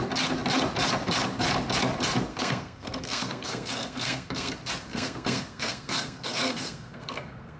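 Ratchet wrench clicking in a quick, even run, about four or five clicks a second, as a 10 mm bolt is backed out; the clicking stops about seven seconds in.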